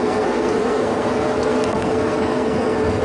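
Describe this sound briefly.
Open safari vehicle driving along a dirt road.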